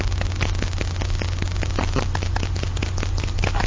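Steady low hum and crackling static from a webcam microphone, with rustling and scratchy handling noise as a vampire costume is pulled on over the head.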